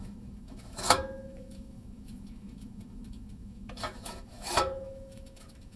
wood stove damper 02
I mess around with the damper on a wood stove as it burns. You can hear it heating up in the background.